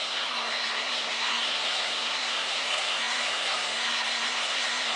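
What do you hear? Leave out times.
Pelonis Safe-T-Furnace 1500 W electric fan heater running.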